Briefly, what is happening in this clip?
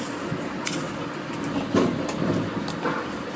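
Scattered light clicks and taps of a spoon against bowls as mustard seeds are measured out.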